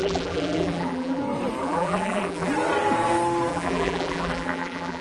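A herd of cattle mooing, many calls overlapping at different pitches, tailing off slightly near the end.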